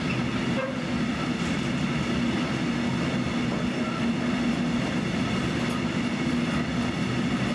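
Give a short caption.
Loaded covered hopper wagons of a heavy freight train rolling past slowly: a steady rumble of steel wheels on the rails, with light clatter over the rail joints.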